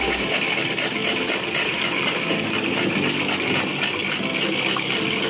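Tap water splashing onto a spinning homemade water wheel of plastic ice-cream-spoon paddles and into a plastic basin: a steady, fine spattering.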